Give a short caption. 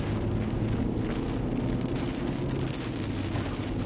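Wind-driven rain pelting a moving car's windshield and body, heard inside the cabin, with the car's engine and road noise running steadily underneath.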